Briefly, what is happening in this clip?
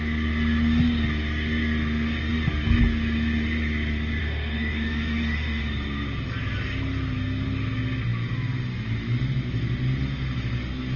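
Side-by-side UTV's engine running while driving, its note rising and falling with the throttle.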